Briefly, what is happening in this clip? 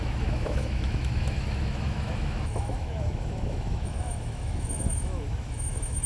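Outdoor ambience: a steady low rumble with indistinct voices of people in the background.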